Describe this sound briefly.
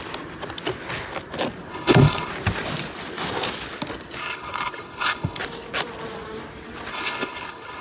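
Honeybees buzzing at an opened hive, with handling noises from the wooden hive parts.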